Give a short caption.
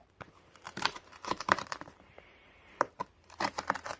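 Plastic and cardboard packaging of a colouring pack being handled.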